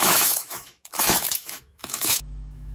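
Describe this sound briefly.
Slime being pressed, squeezed and stretched by hand.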